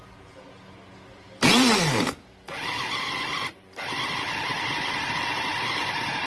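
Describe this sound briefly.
OTTO CP-390B electric chopper's motor spinning its four blades through raw meat in the glass bowl.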